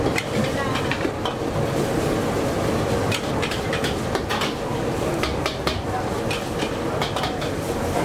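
Metal spatula scraping and knocking irregularly against a large steel wok as noodles and egg are stir-fried, over a steady sizzle of frying.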